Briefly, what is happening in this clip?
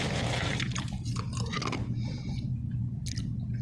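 Mouthfuls of refrozen powdery ice crunching as they are bitten and chewed.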